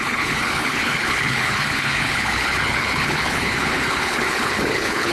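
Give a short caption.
A motorcycle riding along a wet road: a steady engine drone under constant wind and tyre noise, heard from on board.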